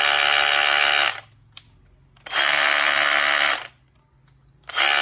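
Bosch GBH 18V-26D cordless brushless SDS-plus rotary hammer run free with no bit and no load in three short trigger pulls. Each is a steady motor whine lasting one to two seconds, with short quiet gaps between.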